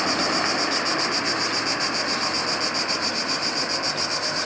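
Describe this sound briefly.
Cicada singing in a tree: a steady, high, buzzing drone that holds throughout.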